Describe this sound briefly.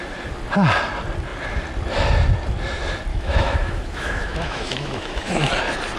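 A cyclist breathing hard on a steep climb.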